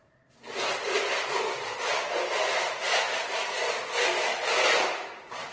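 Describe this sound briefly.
Steel putty blade spreading wall putty over a plastered wall: a harsh scraping rub in repeated strokes.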